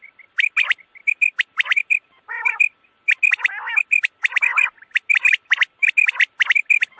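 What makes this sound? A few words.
quail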